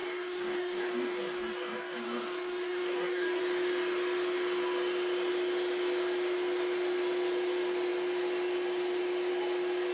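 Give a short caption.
An electric motor of the air-conditioner servicing equipment running steadily, one high hum over a hissing rush.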